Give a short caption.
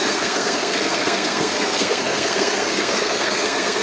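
Waterfall and its stream running steadily, an even, unbroken rush of water.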